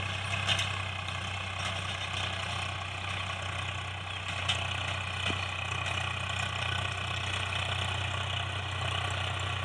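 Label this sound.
tractor engine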